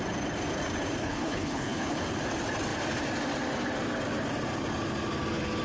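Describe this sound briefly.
British Rail Class 31 diesel locomotive 31289 passing close by with its train, its English Electric V12 diesel engine running with a steady drone. Thin, high whining tones sit above the drone, along with the rumble of wheels on the rails as the wagons follow.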